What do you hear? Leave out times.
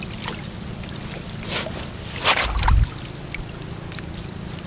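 Shallow paddy water splashing and dripping as people wade and pull a fishing net through it.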